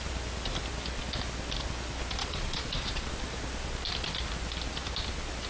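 Typing on a computer keyboard: short runs of irregular keystrokes with brief pauses between them.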